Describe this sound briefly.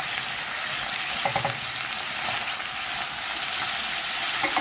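Onion, garlic and tomatoes sizzling in hot vegetable oil in a stainless steel pan: a steady frying hiss. A few light clicks of the spatula against the pan come through it.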